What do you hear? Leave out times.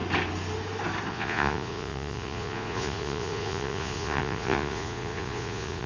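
Hitachi EX200 hydraulic excavator's diesel engine running under load, a steady low drone with a steady higher whine above it, and several short clanks and knocks from the machine working.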